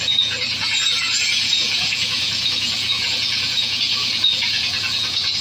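Large vertical band saw cutting through a log: a steady, high-pitched hiss of the blade in the wood over a low, even motor hum.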